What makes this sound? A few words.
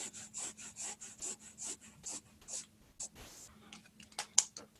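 marker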